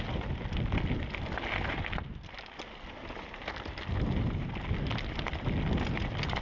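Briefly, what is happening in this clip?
Trek Remedy 9 mountain bike riding fast down a rocky gravel trail: tyres rolling over stones and the bike rattling, with many sharp clicks and knocks, and wind buffeting the microphone as a steady low rumble.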